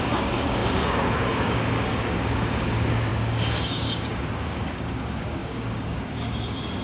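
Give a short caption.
Steady low hum of a heavy truck's engine running.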